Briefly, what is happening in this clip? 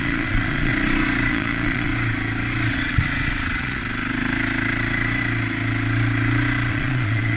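Enduro dirt bike engine running at fairly low, steady revs as it is ridden along a forest trail.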